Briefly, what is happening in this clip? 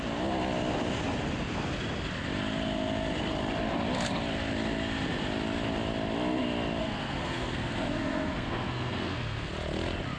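Yamaha dirt bike's engine running hard at speed, its pitch climbing and dropping again and again as the rider works the throttle and shifts gears.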